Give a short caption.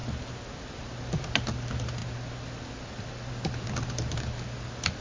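Computer keyboard typing.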